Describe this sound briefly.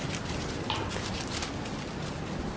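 Wild bird calling.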